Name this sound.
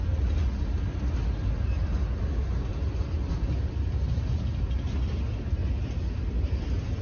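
freight train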